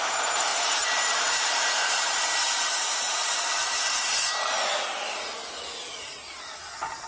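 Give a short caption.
Handheld electric circular saw making repeated cuts into a wooden stair stringer.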